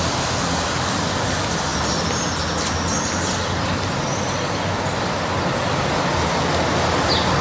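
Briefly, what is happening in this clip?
Steady outdoor background noise, an even hiss over a low rumble, with a few faint high bird chirps now and then.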